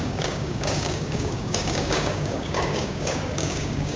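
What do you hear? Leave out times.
Plastic chess pieces knocked down on a roll-up board and a chess clock being pressed in a fast blitz game.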